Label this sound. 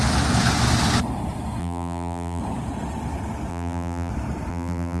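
combine harvester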